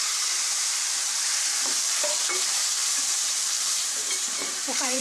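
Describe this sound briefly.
Chicken pieces and fried onions sizzling loudly in hot oil in a steel pot, stirred with a metal slotted spoon.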